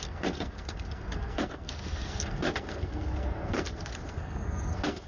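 Hard blows of a hand tool bashing at the rusted front body of a Hyundai Elantra. There are five sharp cracking strikes, roughly a second apart.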